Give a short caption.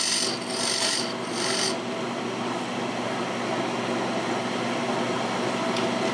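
Wood lathe running with a steady hum while a scraper cuts into a spinning rectangular mahogany blank.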